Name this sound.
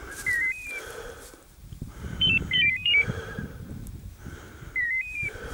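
bird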